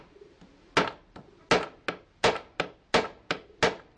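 Hammer blows driving a metal nut into a pine block: about a dozen sharp strikes, the first two a second apart, then a steady run of about three a second, each with a short ring.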